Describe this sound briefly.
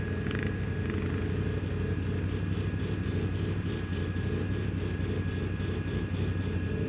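Quad (ATV) engine running steadily while under way.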